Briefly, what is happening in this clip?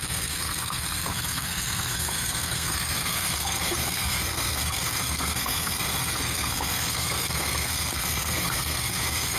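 Bathroom sink tap running.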